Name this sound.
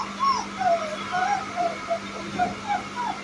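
puppy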